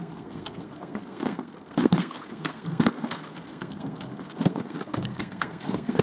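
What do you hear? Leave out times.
Live carp flapping and slapping on the wet steel bed of a fish-transport truck as they are pushed off over the edge. Water is dripping and splashing, and irregular wet slaps and knocks run throughout.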